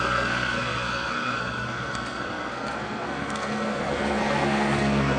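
A motor vehicle's engine running close by over steady road noise, its pitch shifting about three and a half seconds in.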